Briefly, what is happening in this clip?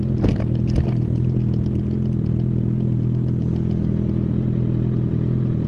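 Motorcycle engine idling steadily.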